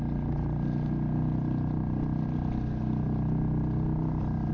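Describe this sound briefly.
Suzuki 2.5 outboard, a small gas motor, running steadily after a little throttle is opened and pushing the kayak along.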